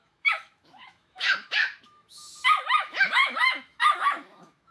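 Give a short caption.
Two-month-old puppies yapping and barking in repeated bursts of short, high-pitched yips as they play-fight.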